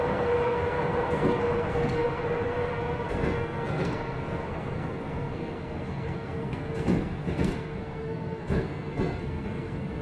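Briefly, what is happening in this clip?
Passenger train pulling out behind an EP2K electric locomotive.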